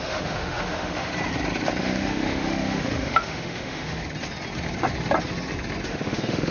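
Diesel truck engine idling steadily, growing louder near the end, with a few sharp clinks about halfway through.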